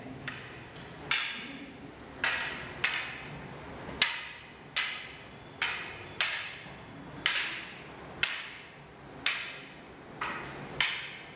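Wooden aikido training weapons, a bokken and a jo, clacking together in a steady series of sharp knocks, about one a second and sometimes two in quick succession, each with a short ringing tail.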